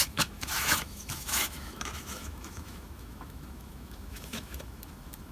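Stiff card rubbed and slid across a cutting mat by hand, a few quick scraping strokes in the first second and a half, then quieter handling as a steel ruler is laid on the card.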